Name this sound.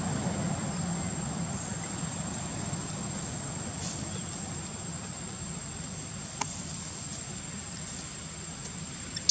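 insect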